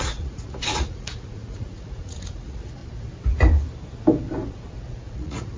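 Small paring knife cutting shallow flakes of peel off a raw potato: faint, scattered crisp cuts and scrapes, with a soft knock a little past halfway.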